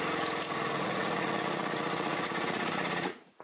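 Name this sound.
air tool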